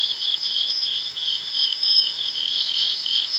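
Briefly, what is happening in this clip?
Crickets chirping faintly in a steady run of rapid pulsed trills, as night ambience on an old film soundtrack.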